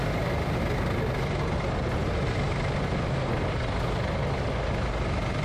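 Racing go-kart's engine running steadily at speed, heard from the kart's own onboard camera.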